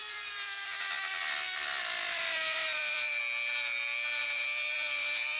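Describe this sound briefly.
Dremel rotary tool with a cutoff wheel running at a steady high whine and cutting the centre post off a stove knob.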